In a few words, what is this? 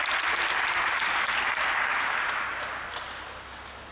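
applause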